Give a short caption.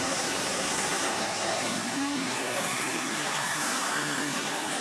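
1955 Chevy drag car's engine revving up as it launches and accelerates hard down the strip.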